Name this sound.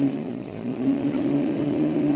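garbage truck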